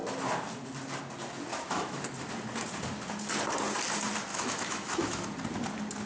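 Hoofbeats of a ridden horse on soft arena dirt, loudest about three and a half seconds in as it passes close.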